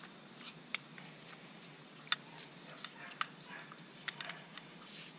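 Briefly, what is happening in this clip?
Irregular light metal clicks and taps as pistons in ring compressors are handled and worked down into the cylinder bores of an outboard powerhead block.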